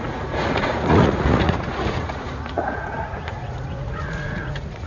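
Fabric rustling and a bump as someone pushes out through the opening of a cloth hunting blind, loudest about a second in. Near the end a bird calls several times in short calls.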